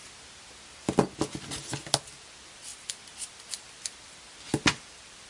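Handheld scissors being handled and snipping through thick chenille yarn: a quick cluster of clicks about half a second in, a few light ticks, then two sharp snips close together about four and a half seconds in.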